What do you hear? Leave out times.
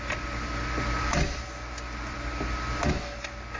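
Hammer blows inside a TH350 automatic transmission case.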